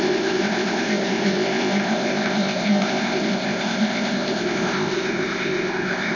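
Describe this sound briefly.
A full gate of motocross bikes revving hard together at the starting gate.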